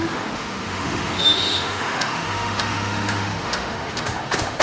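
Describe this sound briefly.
Steady engine and traffic hum in the background.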